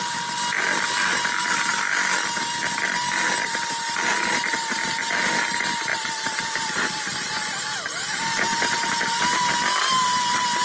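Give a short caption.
Electric hand mixer running, its beaters rattling in a stainless steel bowl as they cream butter and sugar.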